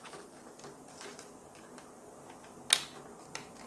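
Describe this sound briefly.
Small metal mounting clip of an LED T5 batten lamp being handled and clipped onto the lamp's plastic housing: a series of sharp clicks and clacks.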